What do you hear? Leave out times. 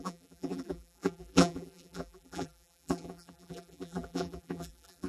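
Irregular clicking, tapping and scratching of two handmade beetle figures with wire legs, pushed against each other and scraped across the plastic surface by hand, in uneven flurries with a few short pauses.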